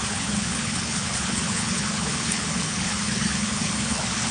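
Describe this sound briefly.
Steady outdoor background noise: a low rumble with a hiss above it and a few faint clicks, unchanging throughout.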